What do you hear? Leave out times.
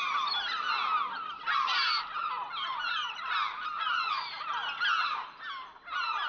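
A flock of gulls calling, many birds at once, their short cries overlapping with no break.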